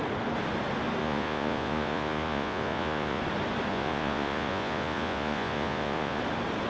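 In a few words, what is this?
rushing water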